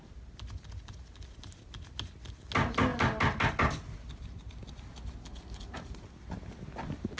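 A gloved hand slapping a round rubbery surface: about eight quick, sharp slaps in just over a second, midway through, with only faint room tone around them.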